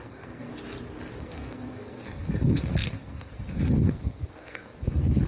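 Footsteps through an overgrown yard, heard as dull low thuds about every second and a half from halfway in, with a sharp click among them.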